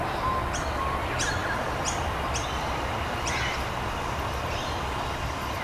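Small birds giving short, high, downward-sweeping chirps every second or so over a steady low outdoor rumble.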